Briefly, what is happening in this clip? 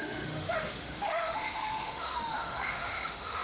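Poultry clucking and calling on and off, short pitched calls scattered throughout, over a steady high-pitched buzz.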